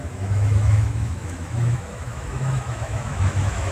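Low, steady rumble of a vehicle engine, swelling a little about half a second to a second in.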